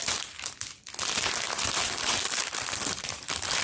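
Crinkling and rustling as a cross-stitch kit's fabric sheet and plastic packaging are handled, with a few scattered crackles at first, then near-continuous crinkling from about a second in.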